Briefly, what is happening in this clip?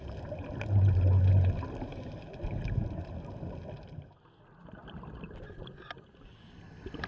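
Muffled underwater sound picked up by a GoPro in its housing: scuba divers' exhaled regulator bubbles gurgling and crackling without a break.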